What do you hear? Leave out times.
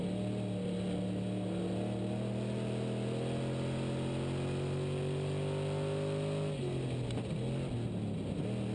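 IMCA Southern Sportmod dirt-track race car's V8 engine, heard from on board at racing speed. The pitch climbs steadily down each straight.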